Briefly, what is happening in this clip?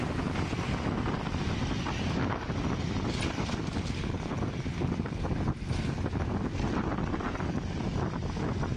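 Steady rush of wind and engine noise from a motorcycle ride at speed, heaviest in the low end and unbroken throughout.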